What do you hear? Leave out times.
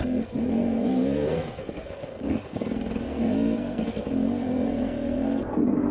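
Enduro dirt bike engine worked at low speed over rough ground: it rises and falls repeatedly as the throttle is opened in short bursts. The bike and terrain add clatter and knocks.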